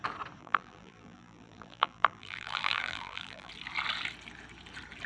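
Water poured into a metal pot packed with white corn cobs, splashing over the cobs in uneven surges, topping up the water for boiling. A few sharp clicks come before the pour starts.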